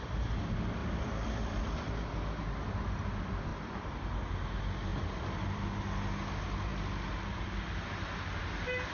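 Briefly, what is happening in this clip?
Road traffic: cars passing along a street, the rumble swelling and easing as they go by.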